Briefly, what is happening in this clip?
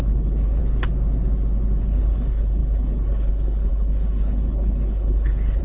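Steady low rumble inside a car cabin.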